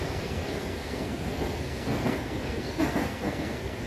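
Rumble of a moving Toshiba-built metro train heard from inside the passenger car: a steady low running noise of wheels and car body, with two louder surges a little past the middle.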